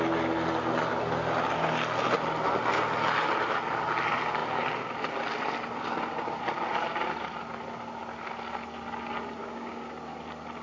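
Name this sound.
engine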